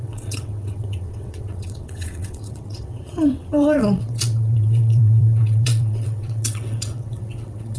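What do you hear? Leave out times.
Close-up eating sounds: a mouthful of crispy fried food being chewed, with many short, sharp, wet mouth clicks and crunches.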